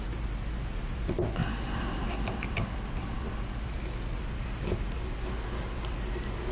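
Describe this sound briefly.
X-Acto knife cutting the gel sealant away from the inside edge of a Dodge JTEC engine computer's aluminum case: faint scraping with a few sharp clicks of the blade against the metal case.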